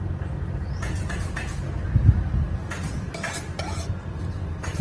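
Light clinks and taps of a knife and kitchen utensils as ingredients are cut by hand over a clay mortar, with one duller thump about two seconds in. A steady low rumble runs underneath.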